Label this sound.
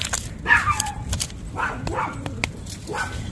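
dog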